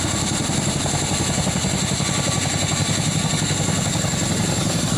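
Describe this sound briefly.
Tandem-rotor Chinook-type helicopter approaching and descending to a low hover, loud and steady, with a rapid rotor beat and a steady high turbine whine.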